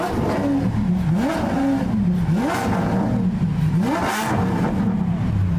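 A car engine being revved hard in about four quick blips, each pitch rising sharply and falling back, the last and biggest about four seconds in. It then settles to a steady idle near the end.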